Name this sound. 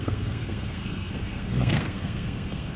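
horse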